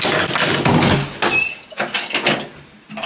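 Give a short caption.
A door being opened.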